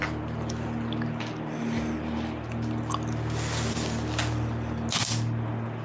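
Metal tongs working in a wood-fired grill, with faint small crackles and clicks. A sharp double clack about five seconds in is the loudest sound.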